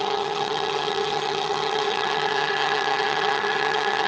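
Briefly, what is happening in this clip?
Milling machine running a roughing end mill through a metal vise-jaw blank under flood coolant: a steady machining sound with a constant spindle tone.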